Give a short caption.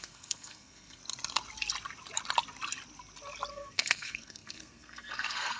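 Hands groping through shallow muddy water and mud: irregular small splashes, drips and wet squelches.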